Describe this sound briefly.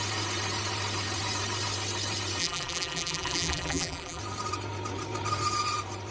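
Metal lathe running with a motorcycle brake drum turning in it while a cutting tool scrapes metal from the inside of the drum, over a steady low motor hum.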